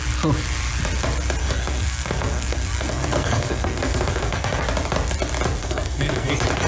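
Crackling, sizzling electrical discharges on a wet, contaminated insulator under high test voltage: dry-band arcing and surface pre-discharges ahead of flashover, which are not corona. A steady low hum runs beneath, and a short falling whistle sounds under half a second in.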